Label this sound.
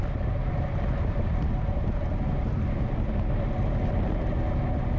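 wind noise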